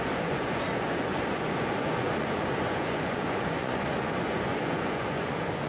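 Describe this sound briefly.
Niagara Falls roaring.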